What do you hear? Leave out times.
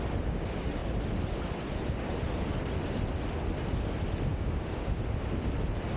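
Ocean surf breaking and washing up a sandy beach, mixed with wind buffeting the microphone as a steady low rumble.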